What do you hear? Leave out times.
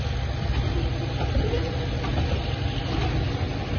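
Loaded open coal wagons of a freight train rolling slowly past, a steady low rumble with scattered clicks and knocks from wheels and couplings and a faint steady hum. The train moves under push from a banker diesel locomotive at the rear, its lead locomotive shut down by a failure.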